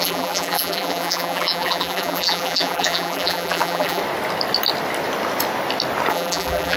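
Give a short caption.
Finnish Spitz gnawing and mouthing a feather.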